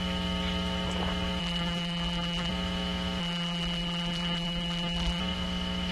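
Steady electrical hum, with a faint high whine above it, holding unchanged throughout.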